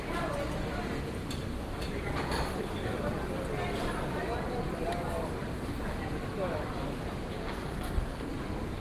Ln., Huatan St., Huatan Township - Mutton shop
in the traditional market, Mutton shop
Changhua County, Taiwan, 18 March 2017, ~11:00